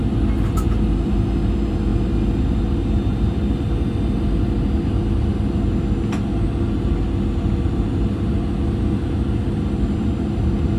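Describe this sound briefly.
Steady cabin roar inside a Boeing 737-800 descending on approach: its CFM56-7B engines and the airflow over the fuselage make a deep, even rumble with a constant low hum.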